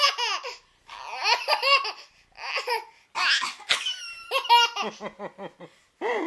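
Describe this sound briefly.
A toddler laughing hard, in long runs of quick, breathy laugh pulses broken by short pauses and high squeals.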